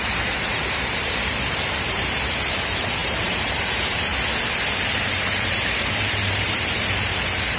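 Steady rush of water flowing down a stepped cascade water feature.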